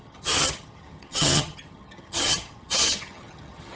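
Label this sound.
spray can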